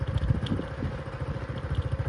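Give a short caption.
Vehicle engine running steadily at low speed, with tyres crunching over a dirt track and scattered small clicks of grit.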